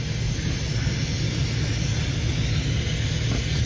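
Steady seaside ambience of surf and wind: a continuous hiss over a low rumble.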